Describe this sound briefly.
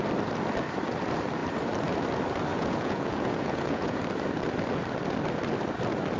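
Train running along the track, heard at an open coach window: a steady rush of wheel and rail noise mixed with wind blowing past.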